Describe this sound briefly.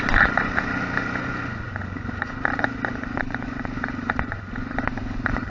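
Yamaha XT660X's single-cylinder engine running on a gravel track, rising and falling with the throttle. Sharp knocks and clatter from the rough surface come through it.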